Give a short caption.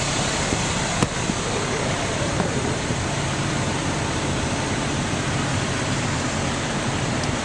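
Fire engine's engine running steadily, with a few brief knocks.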